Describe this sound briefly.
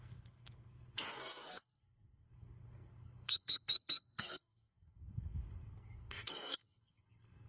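Dog-training whistle blown by a handler to a working retriever.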